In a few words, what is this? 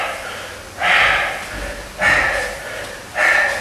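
breathing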